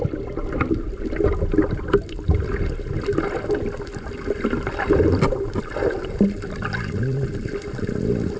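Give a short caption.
Muffled underwater sloshing and gurgling of water around a camera held just below the surface.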